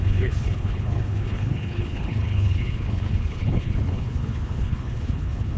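A vehicle's engine running at low speed with road noise, heard from the moving vehicle as a steady low rumble.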